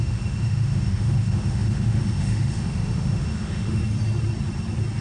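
A steady low rumble with faint, even high-pitched tones above it.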